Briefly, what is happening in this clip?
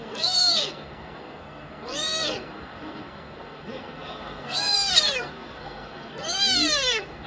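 Fluffy grey kitten meowing over and over.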